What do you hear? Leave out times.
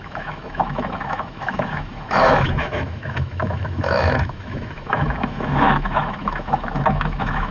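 Water splashing and slapping against the hull of a Laser sailing dinghy under way, coming in irregular surges, some sharper than others.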